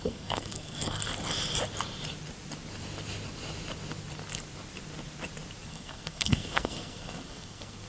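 A person chewing a mouthful of food: scattered small mouth clicks, with a sharper cluster of clicks about two-thirds of the way through, over a faint low hum.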